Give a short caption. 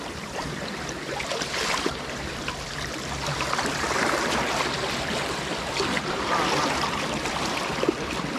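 Sea water washing against the shore.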